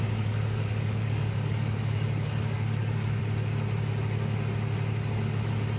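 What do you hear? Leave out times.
Semi-truck's diesel engine running at a steady low drone while the truck climbs a grade, with road noise, heard inside the cab.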